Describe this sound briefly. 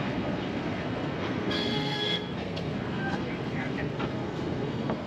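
Busy street traffic with vehicle horns.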